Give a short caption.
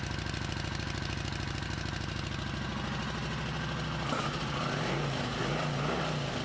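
2009 Kawasaki Vulcan 900 Classic's V-twin engine idling steadily.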